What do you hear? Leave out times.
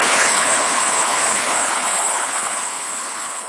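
Passenger train pulling away along the track: a steady rumble and rail noise.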